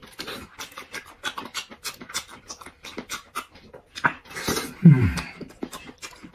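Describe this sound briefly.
Close-up chewing and lip-smacking of a person eating, many quick irregular wet clicks throughout.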